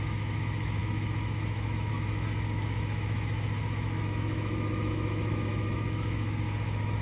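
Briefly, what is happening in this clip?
Antonov An-2's nine-cylinder radial engine and propeller droning steadily at cruise, heard from inside the cabin in flight.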